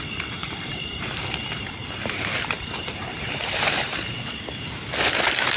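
A steady high-pitched drone of night insects such as crickets, with footsteps and the rustle of grass and weeds being pushed through, loudest for about a second starting around four and a half seconds in.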